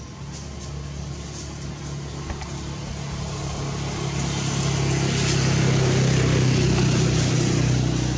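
A motor vehicle's engine droning steadily, growing louder to a peak about five and a half to six and a half seconds in and then fading as it passes by.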